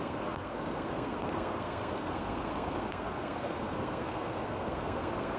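Steady rushing background noise, with one sharp click about half a second in.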